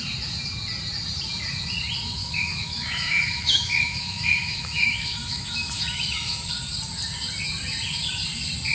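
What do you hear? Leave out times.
Forest ambience: many short bird chirps and calls over a steady high insect drone, with a low steady rumble underneath.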